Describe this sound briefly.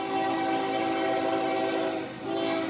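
Diesel freight locomotive's multi-chime air horn sounding a string of long blasts for a grade crossing, about five with short breaks, growing louder as the train nears.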